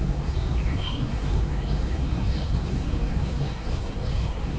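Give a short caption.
Birds chirping in short, repeated calls over a steady low background rumble.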